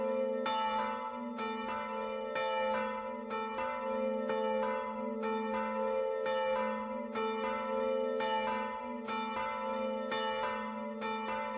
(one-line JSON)
{"title": "Rue de l'Abbaye, Belhomert-Guéhouville, France - Belhomert - Église St-Jean", "date": "2019-11-12 10:30:00", "description": "Belhomert (Eure-et-Loir)\nÉglise St-Jean\nla volée", "latitude": "48.50", "longitude": "1.06", "altitude": "200", "timezone": "Europe/Paris"}